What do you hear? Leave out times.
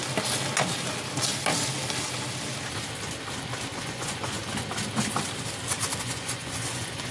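Creamy pasta sauce bubbling in a stainless steel skillet while spaghetti and scallops are stirred through it with a wooden spoon. The spoon knocks against the pan in scattered sharp clicks.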